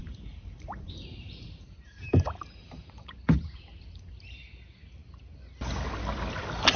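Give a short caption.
Songbirds singing in runs of short chirping notes over the low, quiet sound of a kayak drifting on a slow river.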